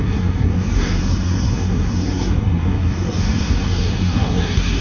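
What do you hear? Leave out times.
A steady low mechanical drone, with an even wash of noise over it that does not change.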